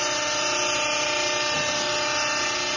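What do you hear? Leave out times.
Hydraulic power unit of a vertical clothes baler running with a steady motor hum.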